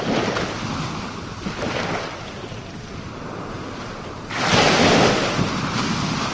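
Choppy sea water washing and splashing, with wind buffeting the microphone. A louder surge comes just under four and a half seconds in and lasts about a second.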